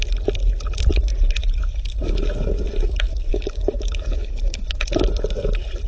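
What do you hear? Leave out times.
Stream water heard underwater: a low gurgling rumble with many small, irregular clicks and ticks.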